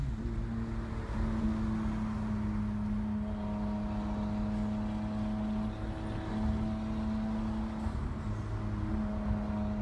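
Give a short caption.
Straight-piped Nissan Skyline GT-R R32's RB26DETT twin-turbo straight-six, heard from inside the cabin.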